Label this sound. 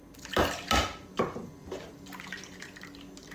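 mixer jar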